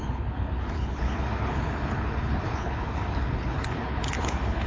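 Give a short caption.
Steady low rumbling background noise.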